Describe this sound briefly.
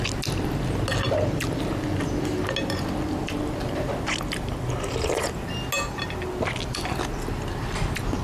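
Close-miked eating: biting, chewing and crunching, with frequent short sharp clicks, over a faint steady low hum.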